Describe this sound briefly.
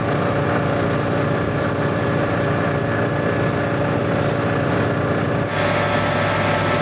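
Steady drone of an engine running at a fire scene, most likely the fire engine's motor driving its pump to supply the hose, over a faint hiss.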